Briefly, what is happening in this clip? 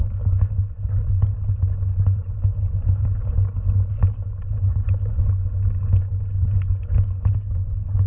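Mountain bike riding over a dirt and gravel forest trail: a steady, loud low rumble of wind buffeting the camera microphone and tyres on the ground, with frequent small clicks and rattles from the bike over stones.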